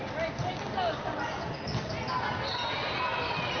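Reverberant sports-hall din of a volleyball game: sharp smacks and bounces of volleyballs, the clearest about two seconds in, over a constant hubbub of players' and spectators' voices.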